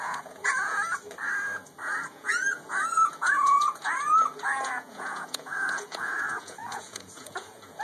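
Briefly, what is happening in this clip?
Three-week-old puppies whimpering and squealing in short, high-pitched cries that bend up and down in pitch.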